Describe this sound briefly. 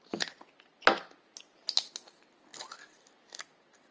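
A person chewing and eating close to the microphone.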